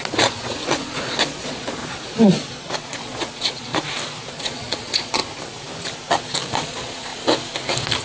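Close-up eating sounds: chewing with irregular sharp, crisp clicks and wet mouth smacks. There is a short falling hum from the eater about two and a half seconds in.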